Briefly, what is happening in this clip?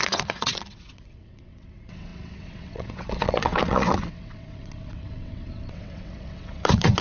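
A car tyre rolling over and crushing one object after another on asphalt: five separate bursts of crunching and cracking, among them a group of aluminium soda cans and small plastic slime barrels, the last a run of sharp cracks. A steady low hum in the gaps is the car's engine running.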